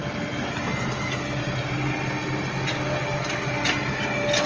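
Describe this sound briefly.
Caterpillar E120B hydraulic excavator's diesel engine running steadily under digging load, with a faint whine over the engine hum.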